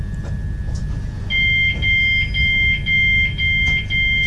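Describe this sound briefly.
Class 377 Electrostar door warning beeps.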